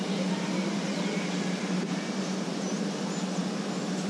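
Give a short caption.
ETR 521 "Rock" double-deck electric multiple unit standing at the platform, its onboard equipment giving a loud, steady hum.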